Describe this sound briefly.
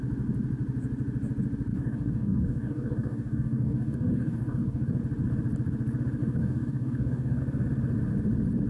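A 125cc motorcycle's engine running steadily as the bike is ridden.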